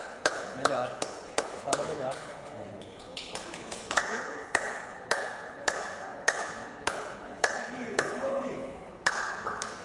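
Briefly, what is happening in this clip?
Several people practising hand claps with stretched, pressed fingers, in irregular overlapping runs with a couple of short pauses. Many of the claps have a bright, ringing pitch.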